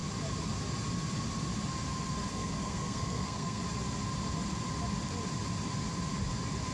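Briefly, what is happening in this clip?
Steady cabin noise of an Airbus A321 airliner in descent, heard inside the cabin: a low rumble of engines and airflow with a thin, steady whine over it.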